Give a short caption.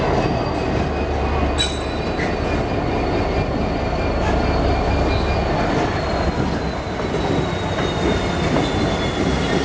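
A slow freight train with three GBRf Class 66 diesel locomotives passes by, only one of them under power.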